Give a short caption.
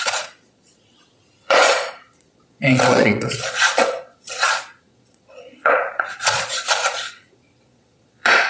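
Chef's knife dicing tomatoes on a wooden cutting board: runs of quick, sharp knife taps against the board, separated by short pauses.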